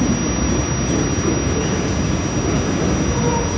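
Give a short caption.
RTA Blue Line light-rail car in motion, heard from on board: a steady rumble of wheels and running gear.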